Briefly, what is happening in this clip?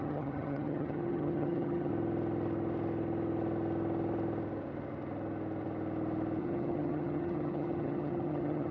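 1991 Harley-Davidson XL883 Sportster's air-cooled V-twin running under way.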